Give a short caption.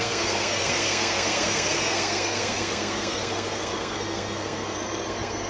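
Manual lathe running with a steady motor and gear hum.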